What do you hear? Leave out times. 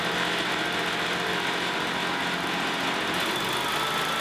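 Wood-Mizer LT35HD portable bandsaw mill running.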